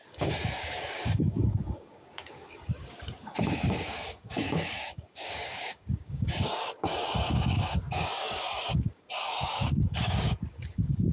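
Aerosol brake cleaner hissing from the can in a series of bursts, each up to about two seconds long, with short pauses between. It is being sprayed onto a drum brake's wheel cylinder and shoes to wash off dirt, so the cylinder can be checked for brake-fluid leaks.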